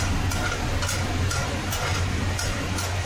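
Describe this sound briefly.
Peanuts frying in hot oil in an aluminium kadhai, stirred with a perforated steel skimmer that clicks and scrapes against the pan many times, over a faint sizzle. A steady low hum runs underneath.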